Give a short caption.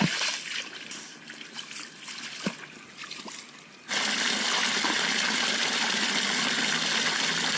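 Water in a muddy pool.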